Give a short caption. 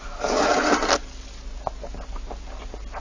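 A person slurping rice noodles in soup close to the microphone: about five loud slurps, with small wet clicks of chewing between them.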